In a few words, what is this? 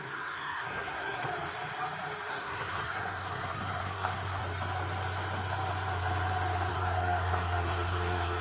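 bulldozer engine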